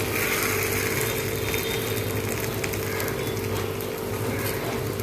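Appe batter frying in an appe (paniyaram) pan: a steady, even sizzle while a spoon turns the balls, over a steady low hum.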